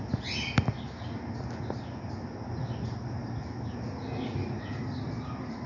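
Outdoor ambience: a steady high insect drone with faint repeated chirps, a short rising bird chirp and two sharp clicks about half a second in.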